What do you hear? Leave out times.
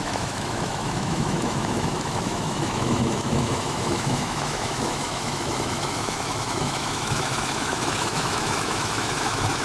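Heavy rain falling with muddy runoff water running through a washed-out channel in a gravel road: a steady, even noise.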